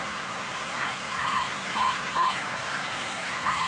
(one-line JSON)
{"title": "Almada, Portugal - Ducks", "date": "2017-04-14 17:18:00", "description": "Ducks and swans @ garden, Almada. Recorded with Zoom H6 XY stereo mic.", "latitude": "38.66", "longitude": "-9.17", "altitude": "12", "timezone": "Europe/Lisbon"}